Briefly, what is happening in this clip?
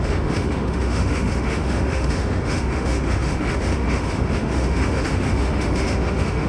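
Snow and ice being scraped off a car, a rapid run of rasping strokes with a low steady rumble underneath.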